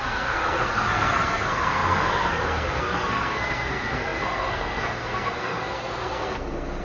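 MARTA rapid-transit train pulling into the station, its electric motor whine falling steadily in pitch over about five seconds as it slows. About six and a half seconds in this gives way to a duller low rumble inside the car.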